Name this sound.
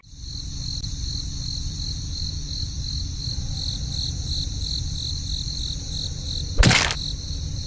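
rooster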